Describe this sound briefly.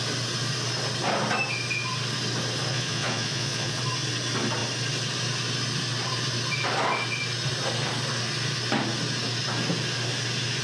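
Steady hiss of steam from a dumpling steamer, with scattered light knocks and clatter and a few short high tones.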